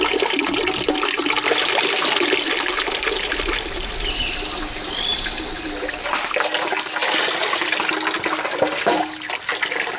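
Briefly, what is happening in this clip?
Water running and splashing.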